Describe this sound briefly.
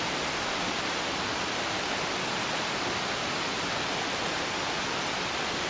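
Waterfall: water pouring down a rock face and crashing onto the rocks and pool below, a loud, steady rush with no break.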